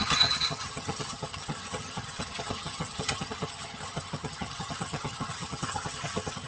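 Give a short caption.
Thick sweet and sour sauce with pork simmering in a frying pan, a steady dense bubbling crackle over a faint steady hum.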